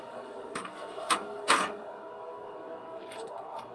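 Metal kitchen tongs and scissors clicking and snipping while handling and cutting grilled pork belly: four sharp clicks in the first two seconds, the loudest a short snip near the two-second mark, then a few fainter ticks.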